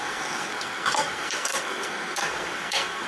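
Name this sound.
welder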